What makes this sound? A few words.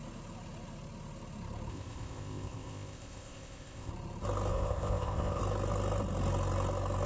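engine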